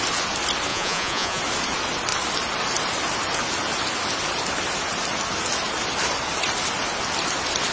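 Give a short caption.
Steady rain falling, with scattered sharper drop ticks.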